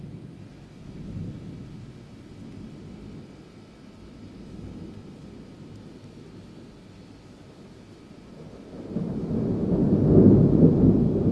No., Fuqun Street, Xiangshan District, Hsinchu City, Taiwan - August Thunderstorm
A summer thunderstorm moves through the Fuqun Gardens community. Leaves are blown around by wind gusts, and occasional birds and vehicles are heard. Recorded from the front porch. Stereo mics (Audiotalaia-Primo ECM 172), recorded via Olympus LS-10.
1 August 2019, ~16:00